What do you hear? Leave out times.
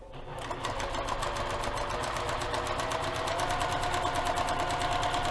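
Electric sewing machine stitching a long 4 mm basting stitch along the edge of quilted fabric and foam interfacing.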